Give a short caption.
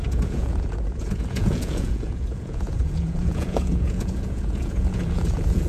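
Off-road vehicle driving slowly over a rough dirt trail: a steady low engine rumble with a hum that comes and goes, and scattered clicks and knocks over the top.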